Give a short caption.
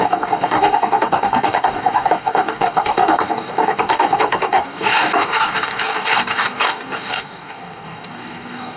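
Wooden hand rammer pounding molding sand into a wooden flask.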